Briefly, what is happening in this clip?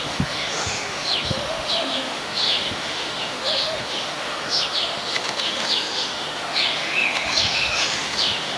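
Small birds chirping in quick, repeated short notes over faint outdoor background noise, with scattered low knocks underneath.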